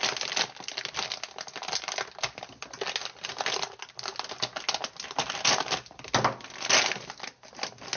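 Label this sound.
plastic bag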